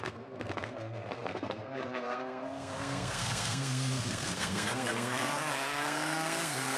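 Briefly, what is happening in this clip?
Several rally cars pass in turn at full speed. Each engine revs high and drops back through quick gear changes, and the sound shifts abruptly a few times as one car gives way to the next.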